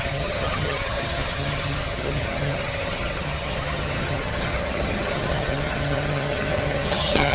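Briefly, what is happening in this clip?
Portable electric pressure washer spraying a water jet onto an air-conditioner filter: a steady hiss of spray over the pump motor's hum.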